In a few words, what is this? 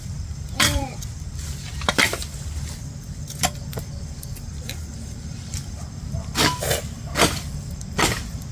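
knocking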